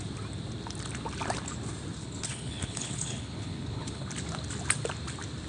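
Light splashing and sloshing of shallow water as a container is dipped and handled at the water's edge, with scattered small clicks and one sharper knock about five seconds in.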